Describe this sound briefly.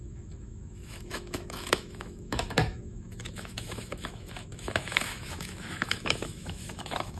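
Hands handling crinkly paper and tape.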